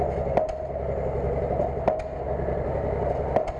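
Lada Niva's engine running hard and steady as the 4x4 churns its wheels in deep mud and water. A few sharp knocks break through the drone at irregular intervals.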